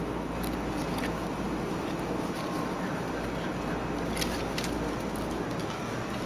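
Beagle puppies tussling in wood-chip mulch: a few light rustles and clicks, the sharpest pair about four to four and a half seconds in, over a steady background hiss.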